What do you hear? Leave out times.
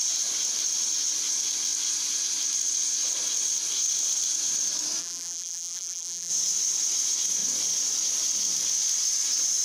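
Automated H-beam welding machine running as its torches weld along the plate joint: a loud, steady high-pitched hiss over a low hum, with no let-up.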